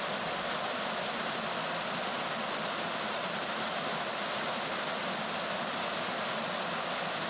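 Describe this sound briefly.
Small mountain waterfall rushing steadily down a mossy rock face into a pool.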